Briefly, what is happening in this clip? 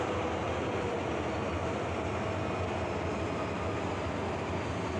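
MTR M-Train electric multiple unit running through the tunnel, with steady wheel and running noise and a traction motor whine that slides slowly down in pitch as the train slows.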